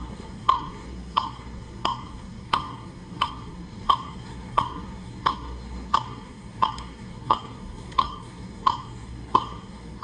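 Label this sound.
click beat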